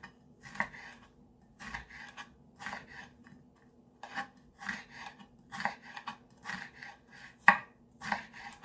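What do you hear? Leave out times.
Chef's knife slicing a bell pepper into thin strips.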